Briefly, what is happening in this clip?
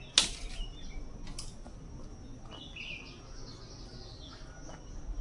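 Forest ambience: faint bird chirps over a low rumble and a steady thin high tone.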